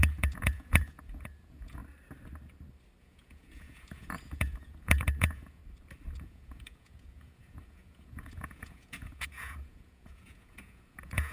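Knocks, clicks and low thumps from an airsoft player moving with his rifle and gear, in four short clusters, the loudest near the start.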